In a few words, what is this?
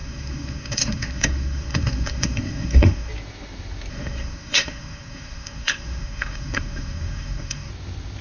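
record player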